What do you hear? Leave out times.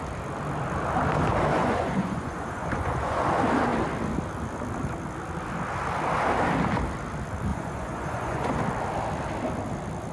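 Road traffic passing one car after another in the lanes alongside, each pass swelling and fading.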